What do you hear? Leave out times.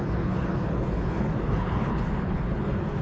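City street traffic.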